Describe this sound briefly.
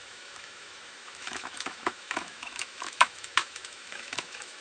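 Metal tools and outboard engine parts clinking and clattering.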